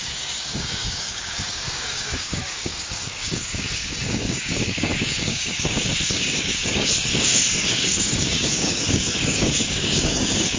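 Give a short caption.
Nickel Plate Road 765, a 2-8-4 Berkshire steam locomotive, hissing steam steadily.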